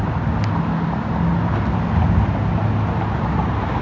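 Downtown street ambience: a steady low hum, like traffic or an idling engine, over general traffic noise, with a single sharp click about half a second in.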